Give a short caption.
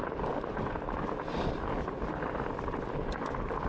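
Wind buffeting the microphone over the rolling rumble of studded 27.5 x 4.5 Gnarwahl fat-bike tyres on mixed snow and ice, with scattered small clicks and crunches.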